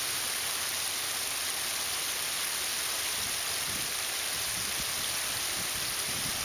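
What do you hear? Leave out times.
Shallow creek water running over rocks: a steady rushing hiss.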